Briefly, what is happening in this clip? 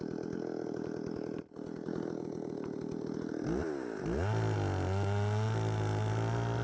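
Stihl 038 Magnum two-stroke chainsaw idling.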